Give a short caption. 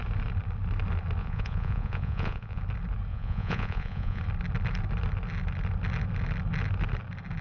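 Wind rumble and rolling road noise picked up by a GoPro action camera on a moving bicycle, with frequent small clicks and rattles throughout.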